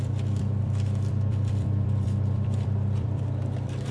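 A steady low hum, with light crackling rustles from hands pressing and handling coarse potting mix of bark, charcoal and perlite around a potted orchid.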